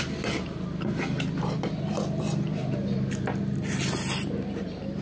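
Metal spoon clicking and scraping against a bowl during eating, a dozen or so separate clicks spread through, with a low steady hum underneath.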